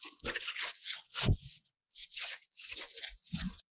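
Rustling and scraping of a vinyl record's sleeve as the record is slid out of its album jacket, in a series of crackly bursts with a soft thump about one and a half seconds in. It stops suddenly just before the end.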